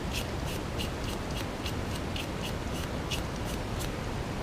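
Paintbrush bristles scrubbing a dark wash into the end of a model wagon body: a quick run of short strokes, about three or four a second, that stops about four seconds in.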